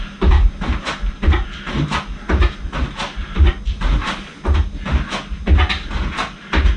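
Bare feet stepping up onto and down from a low wooden plyo box in a steady step-up rhythm, dull thumps about twice a second.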